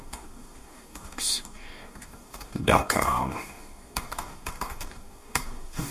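Typing on a computer keyboard: separate key clicks coming at an irregular pace.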